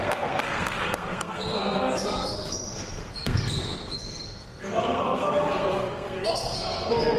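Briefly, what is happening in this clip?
Live sound of a basketball game in a large gym: a basketball bouncing and hitting the hardwood court again and again, with players' voices shouting and calling out in the hall.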